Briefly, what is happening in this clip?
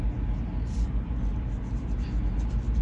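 Teeth of a fine-tooth comb scratching along the scalp in many short strokes, lifting dandruff flakes, over a steady low rumble.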